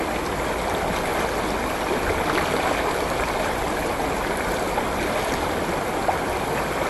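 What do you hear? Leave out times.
Shallow woodland stream running over rocks and stones: a steady, even rush of water.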